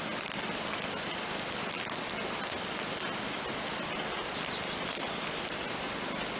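Small scattered wet clicks and ticks over a steady hiss: a kitten nuzzling and licking into a cat's fur.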